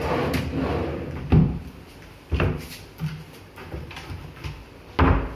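Modular kitchen cabinet drawers being slid open and pushed shut: a sliding rumble at first, then several knocks as they close, the loudest near the end.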